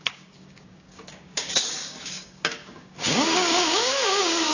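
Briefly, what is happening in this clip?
Cordless drill boring through sheet metal.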